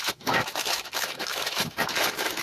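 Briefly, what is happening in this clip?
Thin clear plastic bags crinkling and rustling in the hands as small plastic camera mounts are unwrapped, with irregular light clicks of plastic parts.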